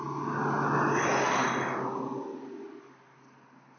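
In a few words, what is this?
vehicle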